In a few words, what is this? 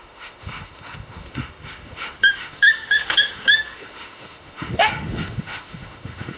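dog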